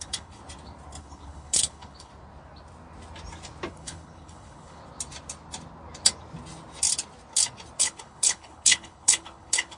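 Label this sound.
hand tools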